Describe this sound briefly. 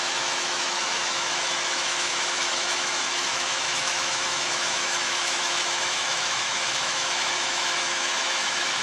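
Stainless-steel cocoa powder grinding machine running steadily under load, milling cocoa cake into fine powder: a loud, even whirring hum with a constant whine over it.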